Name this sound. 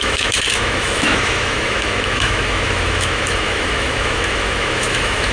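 laptop parts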